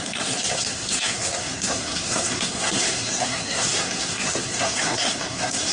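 A horse chewing a piece of apple with its mouth open: irregular crisp crunches, two of them louder, about a second and a half and two and a half seconds in.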